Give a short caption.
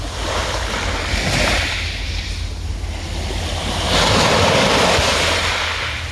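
Small sea waves washing up a pebble beach and drawing back.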